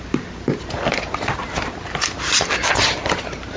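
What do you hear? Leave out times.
Clear plastic sheet-protector pages in a ring-bound sticker binder being flipped by hand.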